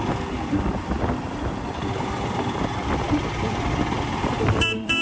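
Royal Enfield Himalayan 411's air-cooled single-cylinder engine running steadily under way, mixed with wind and road noise. Near the end a horn beeps three times in quick succession.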